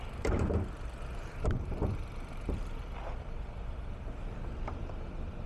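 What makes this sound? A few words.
car hood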